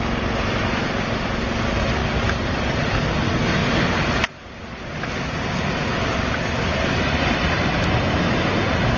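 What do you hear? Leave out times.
Airbus A330 jet engines on landing and rollout.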